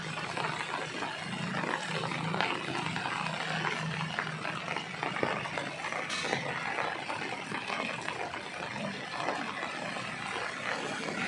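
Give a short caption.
Steady, noisy outdoor ambience: an even hiss with a few faint clicks and no clear single source.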